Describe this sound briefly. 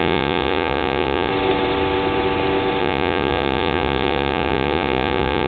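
A steady hum of several held tones.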